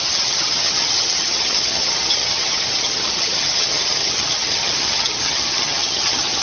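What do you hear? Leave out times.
Dry bean harvester running steadily as its spring-tine pickup sweeps through dried bean plants: an even, unbroken rushing noise with a low hum beneath.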